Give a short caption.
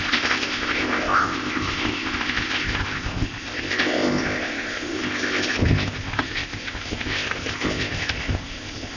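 Mountain bike descending rough dirt singletrack: rushing wind and tyre noise on dirt and loose rock, with frequent short rattles and knocks from the bike over bumps. A buzzing hum comes and goes.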